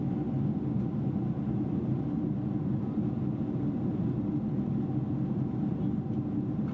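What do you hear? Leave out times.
Steady cabin roar of a Boeing 747-400 jet airliner in flight, engine and airflow noise heard through the fuselage from a window seat over the wing, with a faint steady tone above the low rumble.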